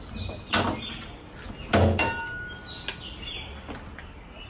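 Door lock and metal lever handle of a wooden door being worked and the door opened. There is a sharp click about three-quarters of a second in, then a louder metallic clack with a brief ring about two seconds in, followed by a lighter click. Faint bird chirps sound in the background.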